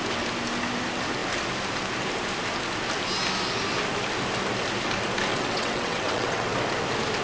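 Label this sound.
rain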